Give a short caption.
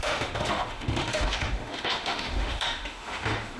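Pet door flap clattering and knocking against its frame as a cat pushes through it: a run of irregular sharp knocks, about eight or nine.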